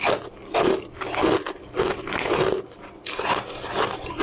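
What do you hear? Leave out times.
A person biting into and chewing chunks of frozen sweet ice, a dense run of sharp crunches with a few short pauses.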